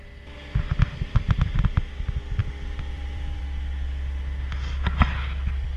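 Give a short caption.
Knocks and clatter as someone climbs into the cab of a Cat 242D skid steer, heard over a steady low mechanical hum.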